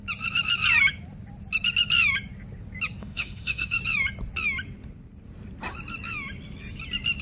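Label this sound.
bird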